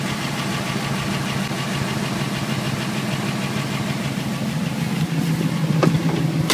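A 1955 Ford Crown Victoria's engine idling steadily. Just before the end comes a single loud sharp bang, with the car's door going from open to shut.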